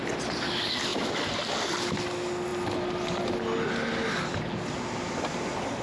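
Steady wind and water noise on a small boat, with a few sharp knocks of gear being handled. A faint steady drone runs through the middle and steps up in pitch once.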